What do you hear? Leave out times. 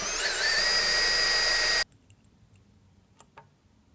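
Makita cordless drill whining as its bit drills into the wooden chair rail.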